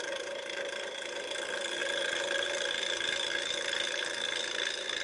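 Wood lathe spinning a maple blank while a turning tool cuts into it, throwing off shavings: a steady whirring hiss with a high whine over it, a little louder in the middle.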